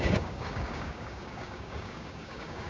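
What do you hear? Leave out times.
KA Logawa's stainless-steel Economy New Generation passenger train running on the rails, its wheels clattering over rail joints with a dense, loud rush of noise.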